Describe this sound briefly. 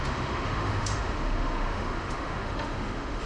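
Metal tools clinking and knocking against the underside of a Volkswagen Kombi during an oil change.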